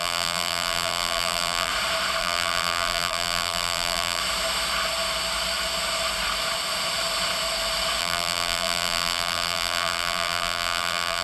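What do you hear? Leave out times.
Single piston engine and propeller of a Socata TB10 Tobago light aircraft droning steadily in cruise on approach, heard from a wingtip camera over a heavy rush of airflow noise.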